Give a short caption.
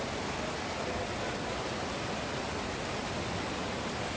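Decorative fountain: water jets arc from a row of nozzles and splash into a shallow stone basin with a steady rush and patter.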